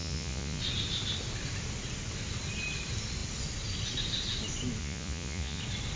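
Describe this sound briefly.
Outdoor ambience of scattered bird chirps and calls over a steady low rumble, with a thin, steady high-pitched insect drone underneath.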